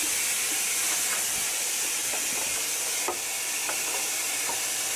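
Python aquarium water changer sucking water out of a hang-on-the-back filter's box: a steady hiss of water and air rushing into the gravel tube, with a few faint clicks.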